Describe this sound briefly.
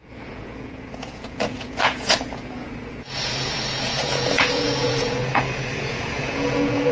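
Kitchen knife cutting a red onion on a wooden chopping board.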